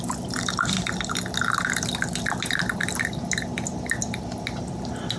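Brewed tea dripping and trickling into a cup: a faint run of small irregular drips and splashes that thins out after about three seconds.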